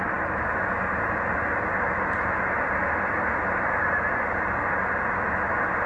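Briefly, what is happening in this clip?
ICOM IC-725 HF transceiver's loudspeaker giving a steady hiss of band noise with no station tuned in. This is the reference the receiver's S-meter is being set against.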